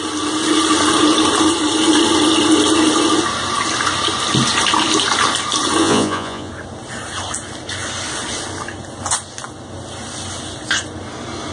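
Bathroom sink tap running as a safety razor is rinsed under it; the water stops about halfway through, followed by a few light knocks.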